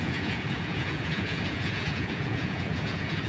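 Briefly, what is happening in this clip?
Freight train wagons rolling along the rails, a steady rumble of wheels on track.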